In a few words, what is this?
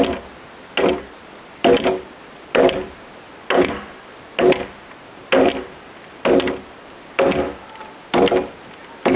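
axe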